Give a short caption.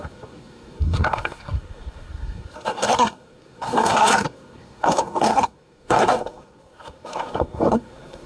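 A series of short scrapes and knocks, about eight in all.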